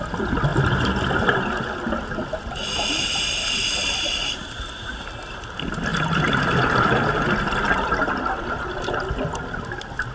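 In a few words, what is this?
scuba regulator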